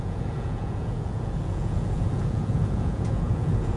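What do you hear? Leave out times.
Car engine and tyre noise heard from inside the cabin while driving.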